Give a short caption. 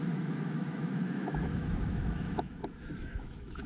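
Steady rushing noise of wind and water around a paddled kayak.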